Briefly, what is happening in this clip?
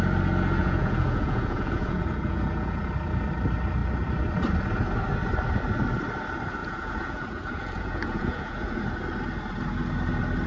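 A motor vehicle's engine running steadily.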